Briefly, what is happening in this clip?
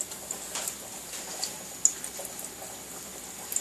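Cat lapping water from a sink: faint, irregular small wet clicks of its tongue.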